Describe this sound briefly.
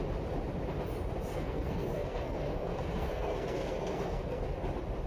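Ichibata Electric Railway electric train running at steady speed, heard from on board: a continuous rumble of wheels on rails with a few faint clicks.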